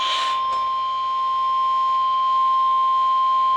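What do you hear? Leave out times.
Midland weather radio's speaker sounding the NOAA Weather Radio 1050 Hz warning alarm tone: one loud, steady, unbroken tone, the attention signal that announces a warning broadcast, here a special marine warning.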